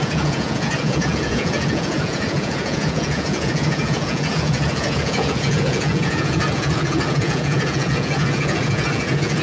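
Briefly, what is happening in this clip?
1969 Massey Ferguson 186 combine harvester working through standing grain: its Perkins A4.212 four-cylinder diesel engine and the harvesting machinery make a loud, steady noise throughout.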